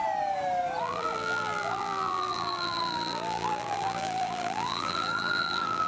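Fire engine sirens wailing, several at once: the main wail rises quickly about half a second in and again about four and a half seconds in, each time falling away slowly, with other sirens sweeping up and down over it.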